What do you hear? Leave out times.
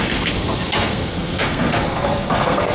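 Pool hall background: scattered sharp knocks and clicks at irregular intervals, with faint murmured voices in between.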